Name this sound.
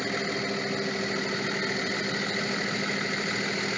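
diesel engine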